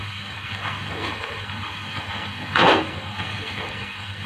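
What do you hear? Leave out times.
A wooden spoon knocking against the rim and sides of a speckled nonstick pan while rice pilaf is stirred and fluffed. There are a few scattered single knocks.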